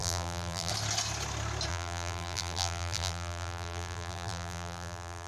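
Swaraj 855 tractor's diesel engine running steadily as it pulls a disc harrow, fading slowly as the tractor moves away. A few light clicks in the first half.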